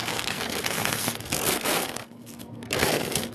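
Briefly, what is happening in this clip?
Plastic bag and packaging rustling and crinkling as items are handled.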